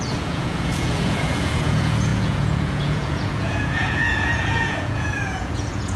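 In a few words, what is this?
rooster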